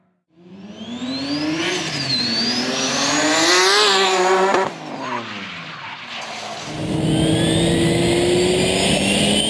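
A drift car's engine revving hard, climbing twice to high revs and then falling away, with tyre squeal as it slides. About six and a half seconds in it cuts to another car's engine pulling steadily under acceleration, with a high whine rising over it.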